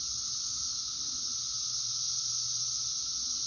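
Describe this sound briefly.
Dense chorus of Brood X periodical cicadas (17-year cicadas).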